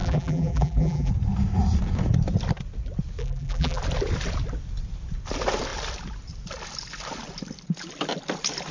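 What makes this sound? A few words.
water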